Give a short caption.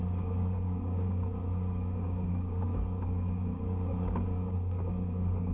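A generic 52cc air-cooled, trimmer-type two-stroke outboard engine running steadily at speed, pushing the kayak along.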